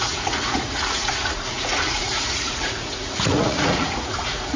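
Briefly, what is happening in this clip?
Water running from a kitchen tap into a metal pot in a stainless steel sink.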